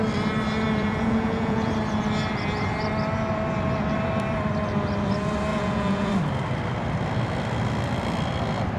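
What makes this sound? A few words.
RC boat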